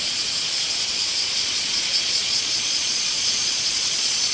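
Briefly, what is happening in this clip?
Steady high-pitched chorus of summer insects chirring.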